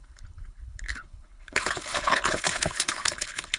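Water splashing and sloshing in a dense, irregular crackle that starts a little under two seconds in.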